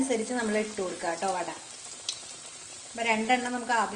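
Green-gram parippu vada patties deep-frying in hot oil in a steel wok, with a steady sizzle. A woman's voice talks over the frying at the start and again near the end, leaving the sizzle heard alone in the middle.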